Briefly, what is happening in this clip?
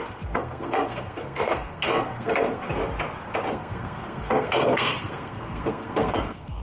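Steel brackets and bolts being handled and fitted by hand against a car's rear end.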